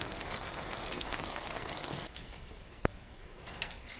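Fish and greens curry simmering in a metal kadai, a steady bubbling hiss for about two seconds that then drops away; a single sharp click about three seconds in.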